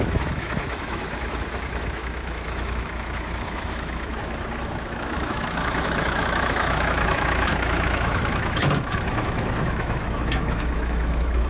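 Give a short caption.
Allis-Chalmers 7080 tractor's turbocharged six-cylinder diesel idling steadily, heard close up as it is circled.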